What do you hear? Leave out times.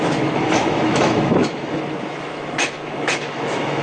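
TransPennine Express train of Mark 5A coaches with a Class 68 diesel locomotive running into the platform.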